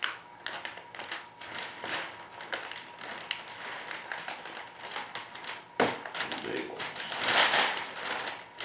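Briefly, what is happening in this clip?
Clear plastic bagging film crinkling and rustling as it is folded into pleats and pressed onto tacky tape, with light taps and knocks in between.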